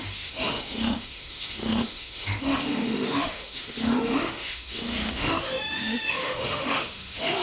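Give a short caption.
Several pigs squealing and grunting over one another.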